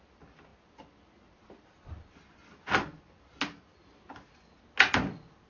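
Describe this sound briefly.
A few separate knocks and clunks.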